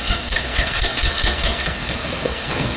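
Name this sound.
nut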